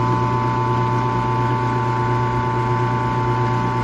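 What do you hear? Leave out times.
Benchtop drill press running with a steady motor hum as a quarter-inch bit drills through the aluminium spar doubler and spar.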